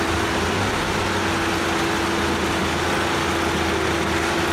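Steady mechanical hum from the parked van, with a constant mid tone over a low drone, getting slightly louder near the end.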